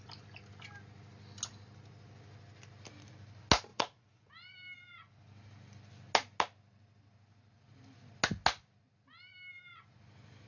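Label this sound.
robot cat meow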